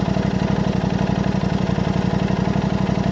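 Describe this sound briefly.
Aprilia RS660's parallel-twin engine idling steadily through a Mivv aftermarket exhaust.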